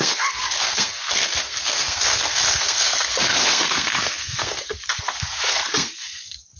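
Loud rustling and crackling of leaves and brush as weeds and undergrowth are pulled and cleared by hand, with a few sharp snaps of twigs, dying away near the end.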